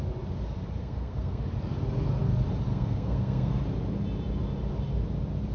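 Idling engines of cars and motorcycles waiting at a traffic light make a steady low rumble, heard through an open car window.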